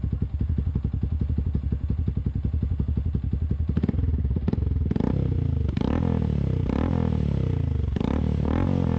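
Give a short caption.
A Yamaha Sniper 150's single-cylinder engine running through an open Exos R6 aftermarket exhaust with no silencer. It idles steadily.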